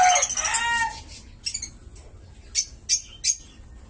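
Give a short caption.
Caged budgerigars chirping: many short, sharp, high calls scattered throughout.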